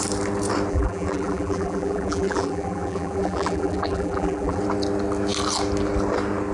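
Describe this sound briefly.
Close-up eating sounds: crisp crunching bites and chewing of raw cucumber and lettuce, in irregular clusters, over a steady low hum.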